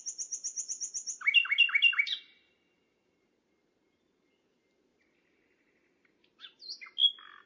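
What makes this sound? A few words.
nightingale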